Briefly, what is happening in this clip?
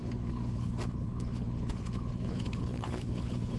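Sportfishing boat's engine running with a steady low drone, with a few short, sharp splashes as a hooked bonita thrashes at the surface alongside the hull.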